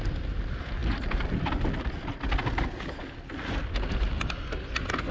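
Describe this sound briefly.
Wind buffeting the microphone of a bike-mounted camera on a cross-country mountain bike riding rocky singletrack: a steady low rumble with frequent sharp clicks and rattles from the bike and its tyres on stones.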